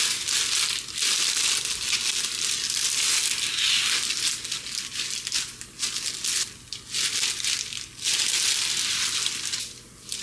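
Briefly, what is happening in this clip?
Thin disposable plastic gloves crinkling and rustling in irregular spurts as hands press and roll gimbap in dried seaweed.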